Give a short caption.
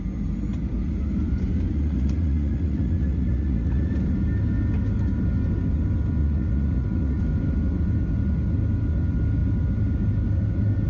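Boeing 737-800's CFM56-7B turbofan engines heard from inside the cabin.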